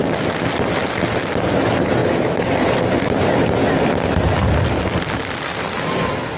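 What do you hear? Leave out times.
Aerial fireworks display: a dense run of rapid crackling and popping bursts from the shells.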